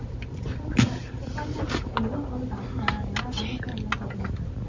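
Light plastic handling sounds at a mini eyelash washing machine: one sharp click about a second in, then scattered small clicks as a foam cleanser pump bottle is pressed over the tub.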